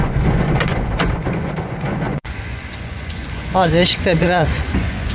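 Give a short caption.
Steady rain falling, heard under a man's talking.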